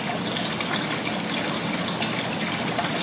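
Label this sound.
frog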